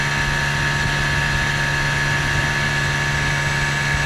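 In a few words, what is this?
outboard motor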